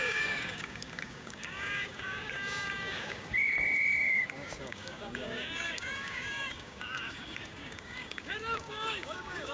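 A single referee's whistle blast, a steady high tone about a second long, just under four seconds in. Players shout and call across the field throughout.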